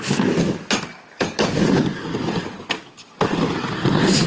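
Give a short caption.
Skateboard wheels rolling back and forth across a half-pipe ramp: a rumble on each pass, with sharp clacks as the board meets the metal coping.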